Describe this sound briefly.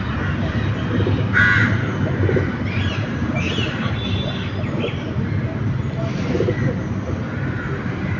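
Crows cawing.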